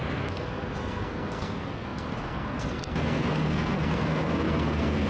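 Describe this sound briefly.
City street traffic noise: a steady rumble of passing vehicles.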